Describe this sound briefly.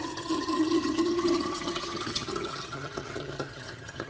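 Green juice poured in a stream from a juicer's jug into a glass jar.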